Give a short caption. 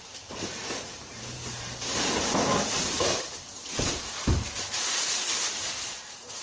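Plastic packing and bubble wrap rustling and crinkling as a wrapped computer is handled and lifted out of a cardboard box.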